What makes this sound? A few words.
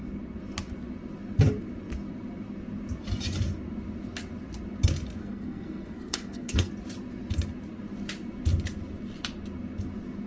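kitchen handling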